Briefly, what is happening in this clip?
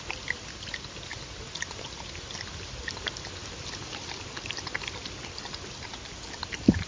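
A dog lapping milk from a bowl: a run of small wet clicks over a steady hiss.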